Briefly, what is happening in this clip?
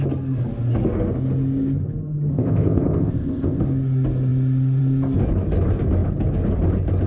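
Garbage truck engine idling steadily, heard at the rear-loader hopper, with repeated knocks and thuds of trash bags and carts hitting the hopper.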